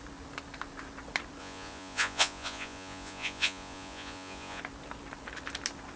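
Light, irregular clicks and taps of hands wrapping a dumpling in rice paper on a ceramic plate, the paper crackling and fingers knocking the plate. The loudest clicks come a little over one and a half seconds in, over a faint steady hum.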